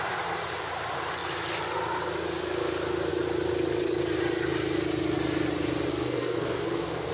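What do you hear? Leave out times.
Traffic on an overhead road bridge.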